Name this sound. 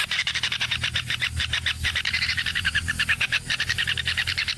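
kingfisher chick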